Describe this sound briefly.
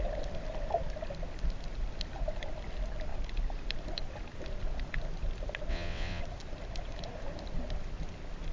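Underwater sound heard through a GoPro's waterproof housing: a steady, muffled water rush with a low rumble, a wavering mid-pitched hum, and many small scattered clicks.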